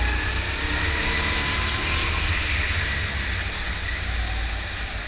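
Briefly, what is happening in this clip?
Onboard sound of an indoor rental go-kart's engine at racing speed, heard from the kart itself. Its note rises again and again as it accelerates along each straight and drops off into the next corner, over a heavy low rumble.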